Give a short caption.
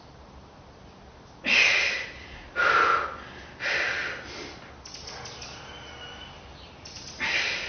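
A woman's heavy, forceful exhales from exertion during a core exercise.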